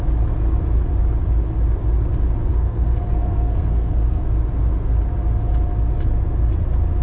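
Road and engine noise of a car cruising at freeway speed, heard from inside the cabin: a steady low rumble with a faint whine that comes and goes.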